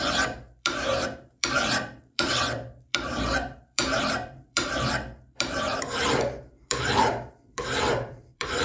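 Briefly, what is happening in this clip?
Flat hand file rasping back and forth across the metal head of a hand press's threaded spindle clamped in a vise.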